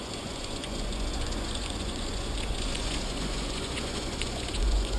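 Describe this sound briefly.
Outdoor shower water pouring steadily and splashing on a person's head and body.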